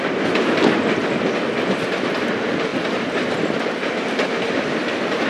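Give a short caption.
Passenger cars of a long train rolling steadily across a steel trestle bridge: a continuous rumble of steel wheels on the rails with scattered clicks.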